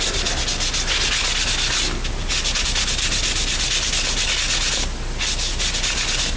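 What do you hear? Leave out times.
A small wooden strip being hand-sanded with a sanding block: quick, scratchy back-and-forth strokes.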